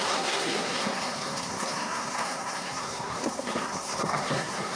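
Steady rain falling, an even hiss with a few sharper taps of drops scattered through it.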